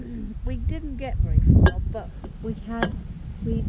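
Indistinct short bits of talking over wind rumbling on the microphone, with two sharp clicks, one about two seconds in and one about a second later.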